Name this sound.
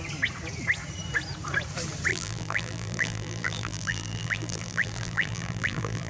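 animal call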